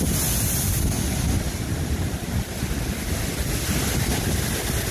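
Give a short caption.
Storm waves crashing against a sea wall.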